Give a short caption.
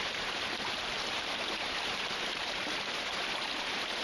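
Shallow rocky stream rushing and splashing around boulders close by, a steady hiss of fast water.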